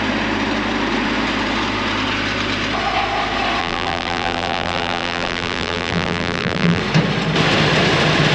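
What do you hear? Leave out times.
Small petrol engines running steadily: a grain auger's engine and a portable water pump, while water is run through the auger to flush out grain seed treatment.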